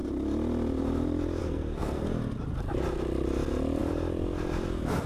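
GasGas 450 four-stroke single-cylinder motocross bike ridden on a dirt track, its engine note falling and climbing again with the throttle, dipping about two seconds in and again near the end.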